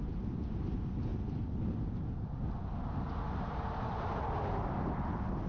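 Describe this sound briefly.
Case IH 8120 Axial-Flow combine running through corn, a steady low rumble with heavy wind noise on the microphone.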